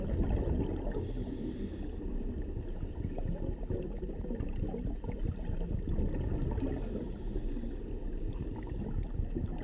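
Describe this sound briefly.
Scuba breathing heard underwater.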